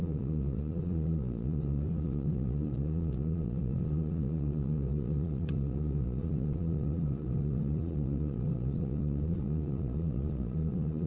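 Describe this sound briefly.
Airbus A319-111's CFM56-5B engines idling, heard inside the cabin as a steady low rumble and hum, with a few faint clicks.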